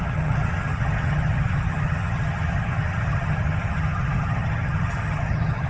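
Farm tractor engine running steadily under load as it pulls a furrower cutting planting rows, a constant low hum.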